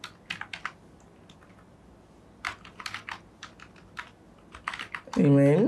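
Typing on a computer keyboard: sharp key clicks in short, irregular runs with gaps between them. A brief spoken word comes near the end.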